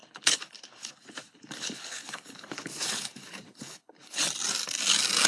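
A sheet of printer paper being torn by hand along a folded crease: two long rips, about one and a half seconds in and again from about four seconds in, the second louder, after some crackling paper handling.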